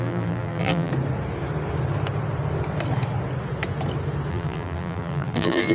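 Pipe wrench working the threaded union on a water pump's pipe: a few light metal clicks, then a louder, ringing metal clatter near the end. A steady low hum runs underneath.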